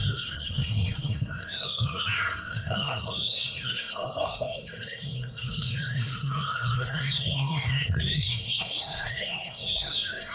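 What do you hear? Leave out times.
Many small birds chirping and twittering at once in a morning chorus, over a low, uneven rumble.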